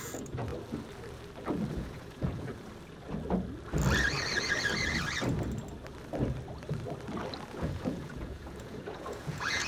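Spinning reel (an Aquantic Acute Jig 6000) whirring in two short bursts, about four seconds in and again near the end, as a hooked fish is played. Low water and boat noise runs beneath.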